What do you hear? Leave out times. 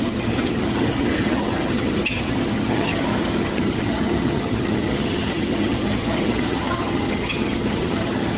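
Beef sizzling on a gas-fired yakiniku grill grate: a steady frying hiss, with a steady low hum beneath and a few light clicks.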